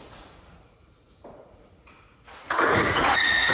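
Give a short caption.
Table tennis ball and paddles.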